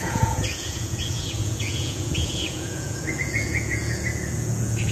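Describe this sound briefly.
Outdoor birds chirping on and off over a faint insect chorus and a low steady hum.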